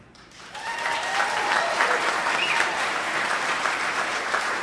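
Audience applauding, starting about half a second in after the band's final chord is cut off, with a few cheers.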